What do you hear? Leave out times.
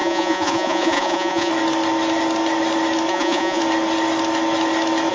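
Thiel Duplex 158 milling machine running steadily, turning a Wohlhaupter UPA5 facing and boring head through a final facing pass on a plastic bearing seat. The spindle drive gives a steady hum with one strong tone and higher tones above it, under a faint regular ticking.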